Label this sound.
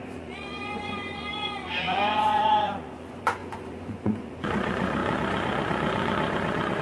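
lamb; tractor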